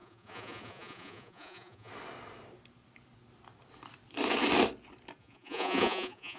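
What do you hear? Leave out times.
A person eating noodle soup.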